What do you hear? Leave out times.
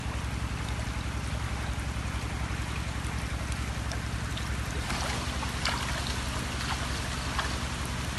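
Shallow jungle stream trickling under a steady low hum.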